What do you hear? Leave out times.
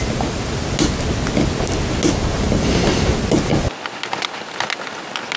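Flush cutters snipping moulded plastic standoff posts out of a plastic case.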